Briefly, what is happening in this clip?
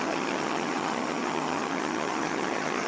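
Sea surf washing and foaming through a channel between coastal rocks: a loud, steady rush of white water.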